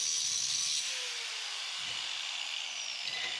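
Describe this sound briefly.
Angle grinder cutting into steel clamped in a vise: the steady, high-pitched scream of the disc biting the metal.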